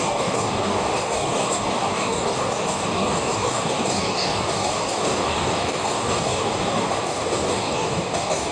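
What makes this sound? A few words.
train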